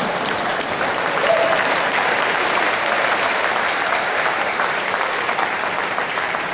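Audience applauding in a large hall: dense, steady clapping that eases off near the end.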